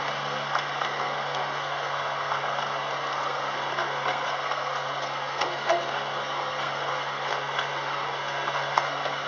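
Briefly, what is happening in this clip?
Miniature railway train on the move, its model DA-class locomotive's engine giving a steady low hum under a constant rushing running noise, with a few light clicks.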